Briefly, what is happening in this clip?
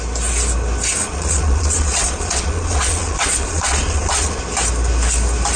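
A fork mashing and stirring softened butter in a stainless steel bowl.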